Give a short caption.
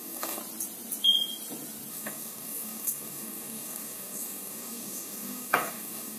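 Hot oil sizzling and crackling in a nonstick frying pan as fresh curry leaves fry with a tempering of dals, mustard seeds, cumin and dried red chillies, stirred with a silicone spatula.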